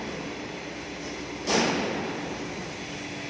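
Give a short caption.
Yantrang VX-400 vertical machining centre at work.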